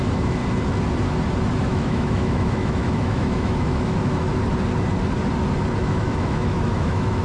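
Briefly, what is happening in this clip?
Large harvest machinery running steadily: a constant, loud engine-and-machine drone with several steady whining tones and no change in pace.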